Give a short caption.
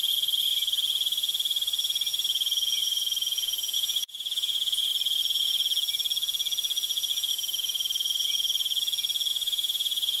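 Night insect chorus.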